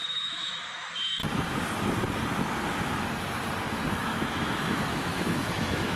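Rail-side noise: a quieter stretch with a faint steady high whine, then, after a sudden cut about a second in, a louder, steady low rumble of a metro train approaching the station, mixed with wind on the microphone.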